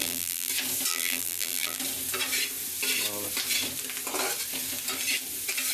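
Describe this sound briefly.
Diced potatoes and spices frying and sizzling in oil in a stainless steel kadai, stirred over and over with a metal spatula that scrapes the pan in repeated strokes. This is the kasha stage of a Bengali curry, the masala being fried down before water goes in.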